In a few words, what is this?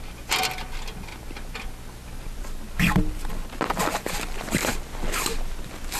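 tent zipper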